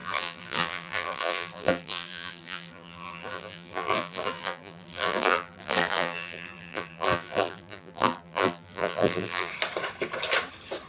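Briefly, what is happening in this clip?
Gloved hands opening a Bowman Chrome baseball hobby box and its foil trading-card packs: irregular crinkling and tearing of the wrappers, with rustling and sharp little clicks as the cards are handled.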